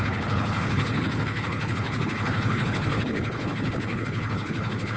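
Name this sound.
boat engine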